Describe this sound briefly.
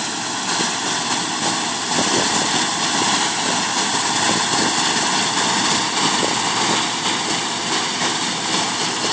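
A Claas Lexion combine harvester and an International 1255 XL tractor run side by side at close range while the combine unloads grain through its auger into the trailer.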